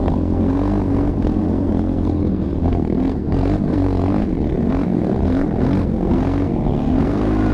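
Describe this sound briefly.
Yamaha Raptor 700R quad's single-cylinder four-stroke engine running under way on a dirt trail, heard from on board. Its pitch rises and falls as the throttle is worked.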